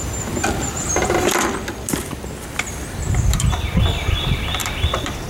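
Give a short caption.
Scattered sharp clicks and light rattles of hand work at a metal solar combiner box, as wires are fed into its terminals and a pair of cutters is handled.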